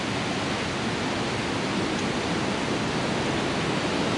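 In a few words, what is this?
waterfall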